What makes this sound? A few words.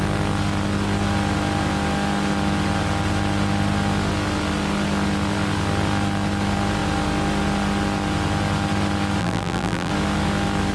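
hum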